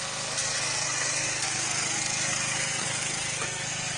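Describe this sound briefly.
A small engine running steadily with an even hum, and a few brief clicks over it.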